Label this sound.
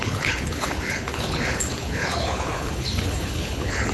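animal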